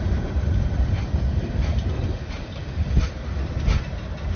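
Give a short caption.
Freight train cars rolling past at close range: a steady heavy rumble from the wheels on the rails.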